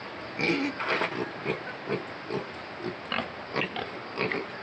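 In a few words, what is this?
pig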